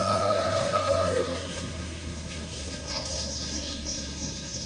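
A long animal call that glides up and then holds one pitch for about a second and a half before dropping away, followed about two and a half seconds in by a run of short, high bird chirps.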